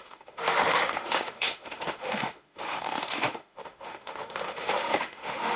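A cardboard toy box and its clear plastic insert tray being handled as the figure is slid out: irregular rustling, scraping and clicking in bursts, with short pauses between them.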